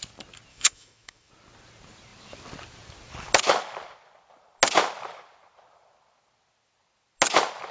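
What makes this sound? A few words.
pistol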